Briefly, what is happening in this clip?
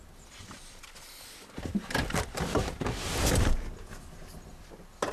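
Hunting gear being loaded onto a vehicle's back seat.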